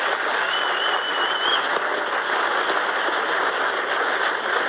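Studio audience applauding, steady and dense, with a brief whistle from the crowd about a second in.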